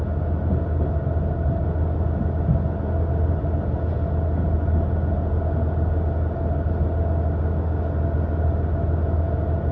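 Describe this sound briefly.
Interior running noise of a KiHa 110 series diesel railcar: a steady low diesel drone with a few steady tones above it as the train runs alongside a station platform.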